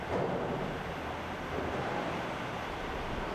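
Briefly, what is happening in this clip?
R42 New York City subway cars at an elevated platform: a steady train noise.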